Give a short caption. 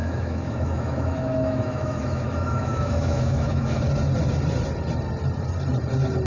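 BLT line 10 tram running along its track: a steady low rumble of wheels on rails, with the electric drive's whine gliding slowly up and down in pitch as the tram gathers and sheds speed.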